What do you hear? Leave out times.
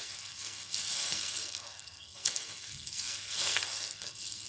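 Wet sponges squeezed and kneaded by hand in soapy water.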